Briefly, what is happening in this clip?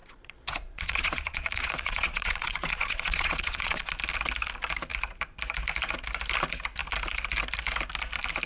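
Typing on a Bastron MK75 mechanical keyboard with clicky Kai Hong blue switches, a Chinese clone of Cherry MX Blue: loud, clicky key presses.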